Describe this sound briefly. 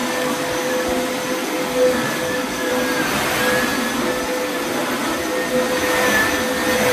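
Hoover Elite upright carpet shampooer running: a steady motor whine with a wavering higher tone over a rushing suction hiss.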